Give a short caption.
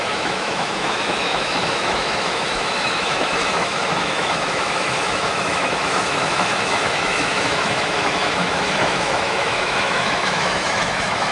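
Steam locomotive hauling a train of passenger coaches past, the wheels rolling along the rails.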